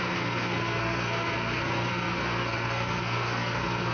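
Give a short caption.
Diesel engine of a JCB 3DX backhoe loader running steadily at a constant speed while the backhoe works.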